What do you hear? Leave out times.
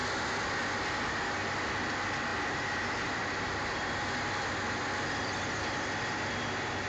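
Wirtgen 2100 DCR cold milling machine at work.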